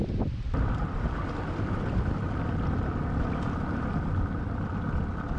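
Bass boat's outboard motor running with the boat underway, a steady whine over a heavy rumble of wind buffeting the microphone; it cuts in abruptly about a second in.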